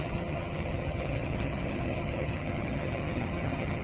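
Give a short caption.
Diesel engine of a Kobelco SK200 excavator running steadily while its bucket pushes against a coconut palm.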